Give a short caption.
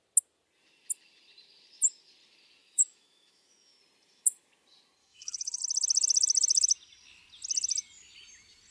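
Chipping sparrow: a few single high chip notes.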